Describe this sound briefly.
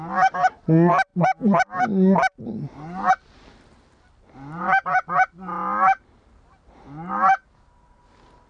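Canada goose calls blown by hunters team calling.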